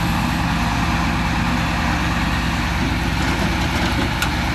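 Scrap-hauling truck's diesel engine running steadily as it powers the hydraulic grapple crane lifting a wrecked car body. A single short clank about four and a half seconds in.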